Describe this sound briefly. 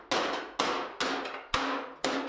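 Hammer blows on sheet steel over a stake anvil, as a helmet blank is dished. Scattered blows come first.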